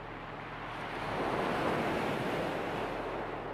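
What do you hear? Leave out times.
Sea waves washing on the shore: a steady wash of surf.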